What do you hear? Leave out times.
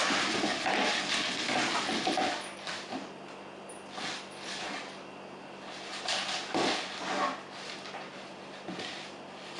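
A dog's hollow tube toy rolling, clattering and knocking across a lino floor as a German Shepherd noses and paws it, with sharp clicks throughout. The clatter comes in two long spells with a quieter stretch between them.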